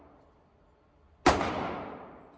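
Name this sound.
pistol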